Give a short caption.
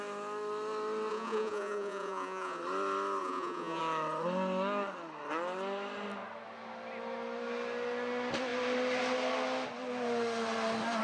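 Rally car engines driven flat out, starting with a Ford Escort Mk2, several cars passing one after another. Each engine climbs in pitch, breaks off at a gear change or a lift for a corner, and climbs again.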